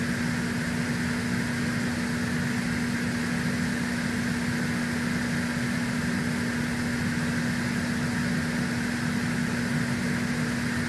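Steady machine hum: one constant low tone over an even hiss, unchanging throughout.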